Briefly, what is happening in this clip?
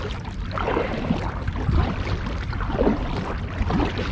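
Kayak paddle strokes, the double-bladed paddle dipping and splashing into the river again and again at an uneven pace.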